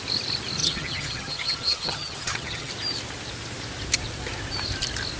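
Outdoor rural ambience: a small creature calling in a fast series of short high notes, about four or five a second, fading out about halfway through and returning near the end, with wind rumbling on the microphone and scattered small clicks.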